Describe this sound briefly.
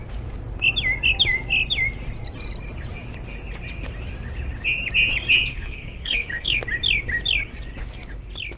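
Songbird singing.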